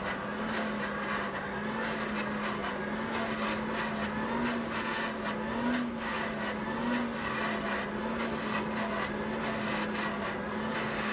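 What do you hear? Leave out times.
Coal forge blower running with a steady hum over the roar and crackle of the fire as the piece heats.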